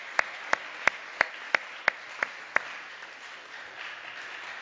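Audience applauding, with one person clapping close by at about three claps a second until nearly two and a half seconds in; the applause then dies away.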